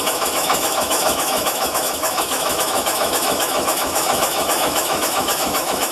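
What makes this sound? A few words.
engine starter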